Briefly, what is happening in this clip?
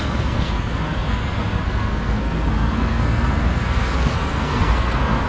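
Road traffic.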